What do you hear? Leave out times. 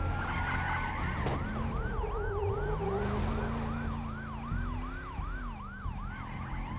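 Police siren on an armored SWAT truck.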